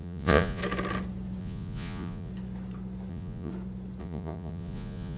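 Mixing bowl handled and set down on a kitchen counter: a few light knocks, then one loud clunk about half a second in that rings briefly, and a few faint clicks later.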